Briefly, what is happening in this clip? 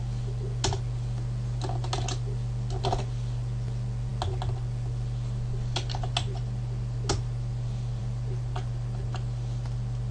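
Computer keyboard being typed on: irregular key clicks, single and in quick little runs, over a steady low hum.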